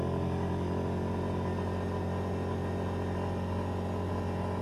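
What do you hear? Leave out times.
Yamaha Viking side-by-side's single-cylinder engine running under way, heard from inside the cab.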